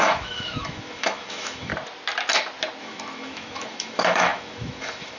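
Metal C-clamps being taken off a glued bent wood lamination and set down on the wooden board: a few separate clanks and knocks, the loudest just after the start and again about four seconds in, with lighter clicks between.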